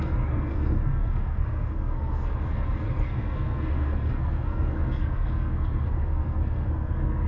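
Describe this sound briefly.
A car driving, its engine and tyre noise making a steady low rumble.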